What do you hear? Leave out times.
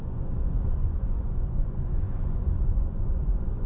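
Steady low rumble of a car driving along a paved road, engine and tyre noise heard from inside the cabin.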